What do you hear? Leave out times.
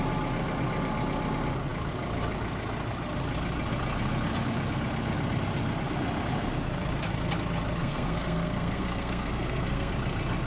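Fendt tractor diesel engine running, its pitch shifting a few times as the revs change.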